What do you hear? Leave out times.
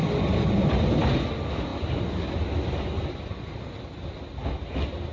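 Tokyu 8500-series electric train pulling out of the platform.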